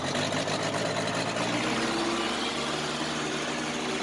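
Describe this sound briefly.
Pressure washer spray hissing against the backhoe.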